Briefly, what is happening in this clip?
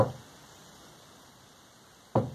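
Knocking, as at a door.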